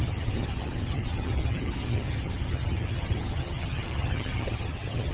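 Wind rumbling on the microphone outdoors: a steady low rumble with an even hiss over it and no distinct events.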